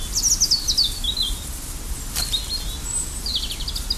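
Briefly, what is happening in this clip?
Small birds chirping and trilling on and off, over a steady low outdoor rumble.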